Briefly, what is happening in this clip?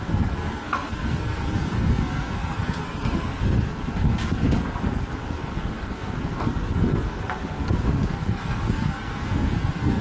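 Steady low rumbling background noise, with a few sharp light clicks scattered through it as a screwdriver works on the metal burner fittings of a gas hob.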